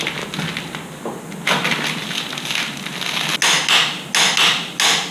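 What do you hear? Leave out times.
Sharp metallic clicks and clacks of a socket wrench and other hand tools being handled and fitted.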